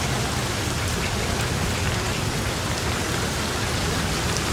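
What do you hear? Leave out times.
Steady rain falling, played as a rain ambience track.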